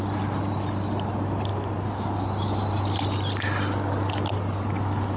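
A few light clicks and ticks of fishing tackle being handled at the rod and reel, over a steady low outdoor rumble.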